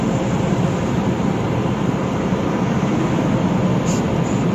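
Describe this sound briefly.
Steady low rumble and hiss inside a car's cabin while it is being driven.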